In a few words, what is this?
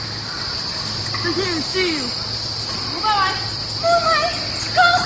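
child voice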